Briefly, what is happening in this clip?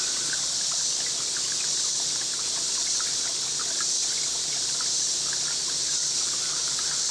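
Steady high hiss of trickling spring water, with insects calling.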